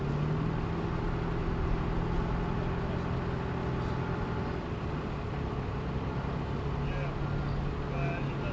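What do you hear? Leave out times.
Mobile crane's diesel engine running steadily.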